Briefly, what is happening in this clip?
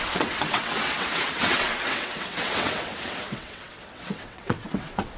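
Insulation batts being handled and pushed between wooden roof rafters: rustling and scraping with scattered sharp knocks and clicks.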